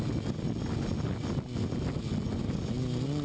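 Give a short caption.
Quadcopter motors and propellers buzzing, heard from the camera on the craft, with wind rushing over the microphone.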